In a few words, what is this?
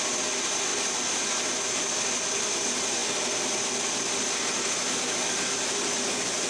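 machinery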